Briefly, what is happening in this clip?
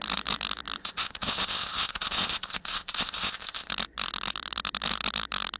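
Wind buffeting the microphone of a camera moving along a road: a loud, choppy rush of noise with frequent brief dropouts.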